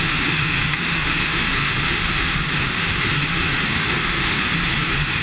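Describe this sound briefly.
Cessna 150's four-cylinder Continental O-200 engine and propeller running steadily, heard from a camera outside on the wing strut with heavy wind rush over the microphone.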